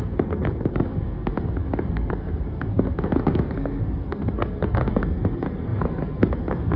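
Aerial fireworks display: shells bursting and crackling in a dense, unbroken run of sharp bangs, several a second, over a low rumble.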